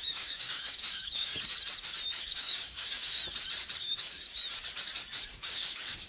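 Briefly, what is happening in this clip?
Sooty-headed bulbuls (kutilang) calling in a noisy, agitated chorus of dense, overlapping high chirps without a break. It is a bird-trapping lure recording, meant to draw other birds in.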